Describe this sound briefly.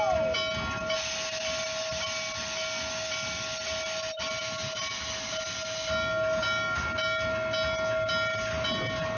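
Norfolk & Western 611, a Class J 4-8-4 steam locomotive, standing with its air pumps beating in a steady rhythm over a constant whine and hiss.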